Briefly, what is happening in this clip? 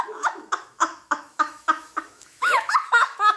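Two women laughing hard.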